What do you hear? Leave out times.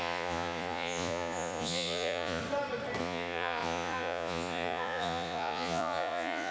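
Basketball dribbled on a hardwood gym floor during a game, with repeated bounces and the voices of players and spectators echoing in the gym.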